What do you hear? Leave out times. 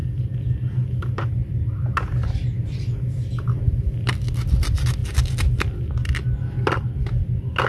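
Plastic toy fruit being handled and cut apart with a plastic toy knife: irregular clicks, taps and short scrapes of plastic on plastic, over a steady low hum.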